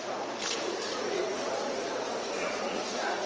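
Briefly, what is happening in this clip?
Murmur of many voices in a large room.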